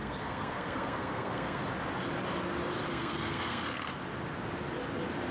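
Steady road traffic noise, which swells louder for a couple of seconds in the middle and then drops back.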